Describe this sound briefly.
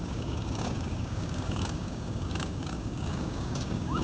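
Many motorcycle engines, mostly big touring bikes, running together as a long column rides past in a steady stream, with frequent short sharp clicks over the dense low engine sound.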